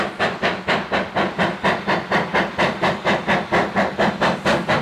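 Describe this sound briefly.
GWR Saint class 4-6-0 No. 2999 'Lady of Legend', a two-cylinder steam locomotive, working hard with its train.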